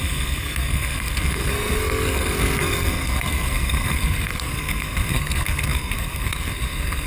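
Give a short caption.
Wind buffeting a camera mounted on a moving motorcycle, over the low steady rumble of engine and road at cruising speed, with frequent sharp clicks and knocks.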